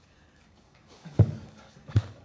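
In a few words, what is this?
walking stick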